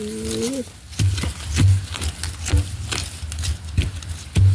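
A metal-bladed hand digging tool striking into forest soil and roots, about six dull chopping thuds at an uneven pace of roughly one every half to one second, digging out wild yam tubers.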